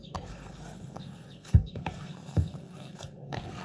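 Hands kneading minced meat in a plastic bowl: wet squelching and squishing, with two dull thumps near the middle, less than a second apart.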